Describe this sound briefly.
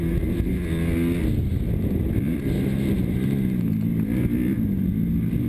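Motocross bike engine heard close up from the rider's own bike, revving up and falling back again and again as she accelerates and backs off around the track.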